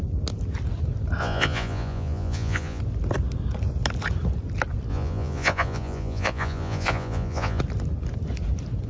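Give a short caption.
A metal spoon clinking and scraping against a cast-iron skillet as chunks of meat in gravy are stirred. The clicks are sharp and irregular, over a steady low rumble.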